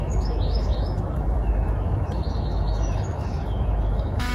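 Small birds chirping over a low, steady outdoor rumble. Near the end a small electric motor starts a steady buzz, from a handheld window vacuum.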